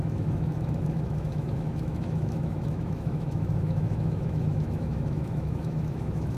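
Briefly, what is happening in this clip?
A pan of gravy cooking over a lit gas stove while it is gently stirred with a spatula: a steady low rushing noise.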